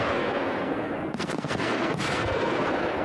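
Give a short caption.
Aerial fireworks shells bursting in rapid succession, sharp bangs one after another over a dense crackle.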